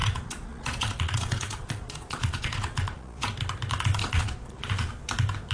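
Typing on a computer keyboard: a quick, irregular run of key clicks with a few short pauses between bursts.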